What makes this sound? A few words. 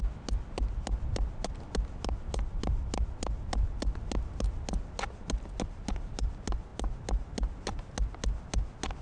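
knife scraping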